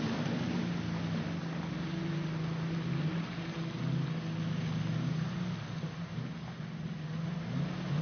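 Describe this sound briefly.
Off-road 4x4 engines working at low speed through mud, chiefly a Mercedes G-Wagen's, the revs rising and falling again and again as the driver feeds in throttle.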